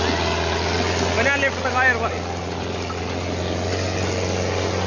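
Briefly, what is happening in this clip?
Sonalika 750 tractor's diesel engine running steadily under heavy load, dragging a disc harrow through wet mud. Men's voices call out a few times over it.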